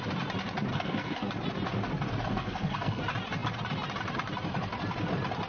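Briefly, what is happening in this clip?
A loud engine idling steadily, with no change in speed.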